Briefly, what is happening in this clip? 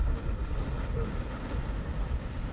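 Motorcycle riding at highway speed: steady wind rush on the microphone over the engine's running drone.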